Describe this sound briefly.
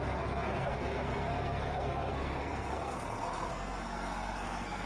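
Caterpillar 950 wheel loader's diesel engine running steadily.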